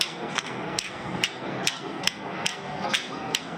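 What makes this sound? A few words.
tinikling poles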